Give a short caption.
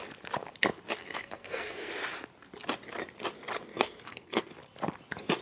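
Close-miked chewing of a mouthful of crispy fried chicken.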